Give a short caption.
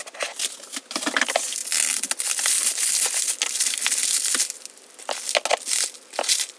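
Plastic packaging being handled: bubble wrap and inflated air-column wrap crinkling, rustling and crackling as it is pulled off metal pet-food cans, with a few sharper knocks in between.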